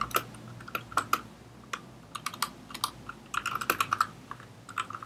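Computer keyboard being typed on: quick clusters of keystrokes with short pauses between them.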